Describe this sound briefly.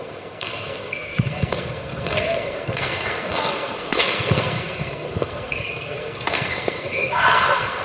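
Badminton rackets striking the shuttlecock during a rally.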